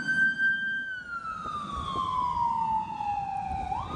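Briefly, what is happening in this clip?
Fire engine on an emergency run.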